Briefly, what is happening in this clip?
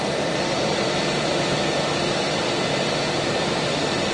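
Airbus A320's IAE V2500 turbofan engines running steadily at low thrust as the airliner taxis close by: an even jet rush with a few steady whining tones over it.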